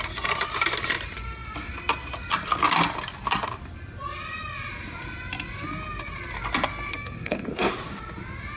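Plastic clicks and rattles from handling a Fujifilm Instax Mini 9 instant camera's body and back film door, ending with a sharp snap about seven and a half seconds in as the door is pressed shut.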